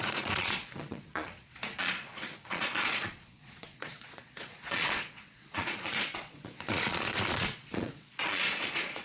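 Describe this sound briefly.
A deck of gilt-edged tarot cards being shuffled by hand: an irregular run of card rustles and snaps, with a few longer swishes.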